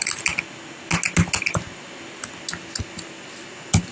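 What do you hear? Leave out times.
Computer keyboard typing.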